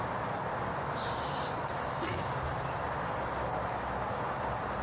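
Crickets chirping steadily in a high, even pulse, with a faint click a little over two seconds in.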